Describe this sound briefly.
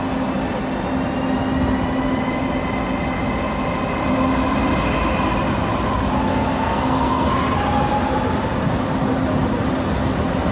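Electric regional train moving through the station: a steady low hum with traction-motor whine rising in pitch, as when pulling away. Rail and wheel noise runs under it.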